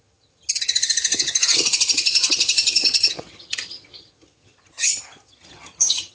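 Rosy-faced lovebirds in a nest box: a burst of rapid, high-pitched chattering calls, about ten a second, lasting some two and a half seconds. Then come a few short, separate chirps.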